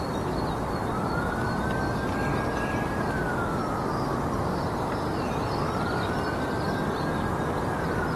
Contención Island Day 81 outer northeast - Walking to the sounds of Contención Island Day 81 Friday March 26th
The Drive Moor Crescent Moor Road South Rectory Road
A chill wind gusts
in the early dawn
gulls cry above the street
A street-front hedge
dark green dotted with red
a gatepost rots